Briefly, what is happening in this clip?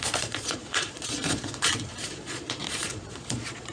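A sheet of paper being folded in half and creased by hand, faint rustles and small ticks as fingers press the fold flat against a table.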